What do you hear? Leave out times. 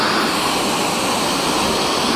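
Ocean surf breaking on a beach: a steady wash of noise with no distinct single crashes, its tone changing abruptly a few times.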